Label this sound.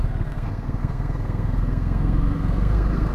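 motorcycle engine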